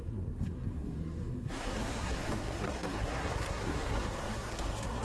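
Low, steady rumble of a car's cabin while driving, which cuts off about one and a half seconds in to street noise outside a parked car; a sharp click about two and a half seconds in is the car door being opened as someone climbs out.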